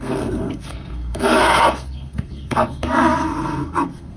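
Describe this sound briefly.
A pen drawing straight lines on paper, boxing off handwritten formulas.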